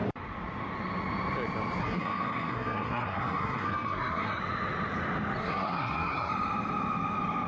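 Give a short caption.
Gerstlauer Euro-Fighter steel roller coaster train running along its track overhead, a steady roar carrying a sustained whining tone, echoing in a large hall, with voices of riders and onlookers mixed in.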